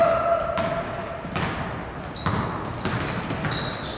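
A basketball bouncing on the gym's wooden floor as a player dribbles, the knocks coming irregularly and echoing in the large hall. Short high squeaks from basketball shoes on the floor come through several times.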